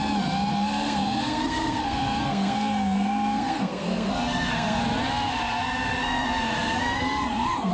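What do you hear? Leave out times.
Four T-Motor F40 II 2400 kV brushless motors spinning HQ 5x4.3x3 propellers on an FPV freestyle quadcopter, heard from its onboard camera: a steady whine whose pitch wavers with the throttle.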